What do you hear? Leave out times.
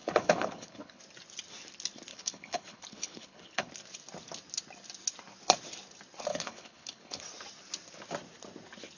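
Bull terrier chewing a raw moose bone: irregular gnawing.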